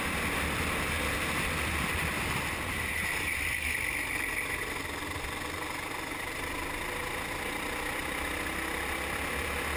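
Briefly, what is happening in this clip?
Four-stroke kart engine running hard at speed, heard from a camera mounted on the kart, with a rush of air noise.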